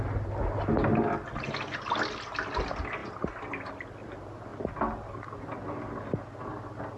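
Rainwater pouring and dripping out of a soaked glove onto a stainless steel sink, with a few light ticks of drops and handling.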